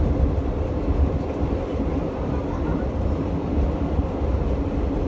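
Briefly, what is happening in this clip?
Heard from inside the cab, the 'Tin Hare' railmotor is running along the track: a steady engine drone over the low rumble of the wheels on the rails.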